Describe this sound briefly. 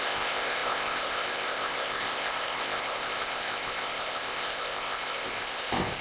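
A 1982 Dodge Power Ram's 360 cubic-inch V8 with a factory Carter Thermo-Quad four-barrel carburetor, running steadily just after a cold start. It is idling a little low, with no fast idle from the choke, which the owner suspects is out of adjustment.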